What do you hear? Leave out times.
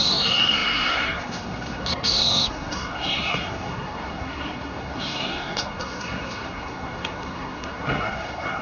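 Cats meowing: about five separate calls, some high and thin.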